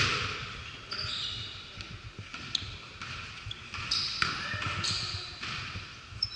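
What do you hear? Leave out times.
Basketball game sounds in a large gym: a basketball bouncing on the hardwood floor and short, high squeaks of sneakers on the court.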